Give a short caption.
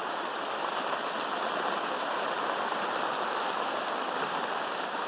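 Heavy rain and fast, muddy floodwater rushing down a flooded dirt road, making a steady roar of water.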